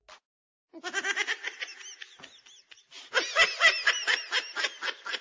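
A person laughing in quick, repeated bursts, starting about half a second in and getting louder past the middle.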